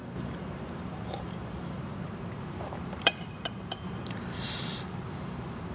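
A drinking glass set down on a table with one sharp clink about two and a half seconds in, with a few lighter ticks around it, over a steady low hum.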